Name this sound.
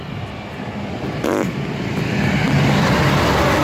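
semi truck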